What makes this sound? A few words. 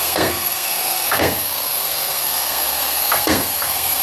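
woodworking knocks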